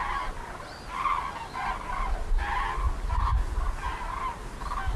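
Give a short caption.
A flock of common cranes calling in flight: many loud, trumpeting calls repeated and overlapping from several birds, over an intermittent low rumble.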